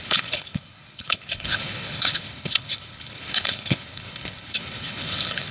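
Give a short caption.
Metal hand hoe chopping into stony soil.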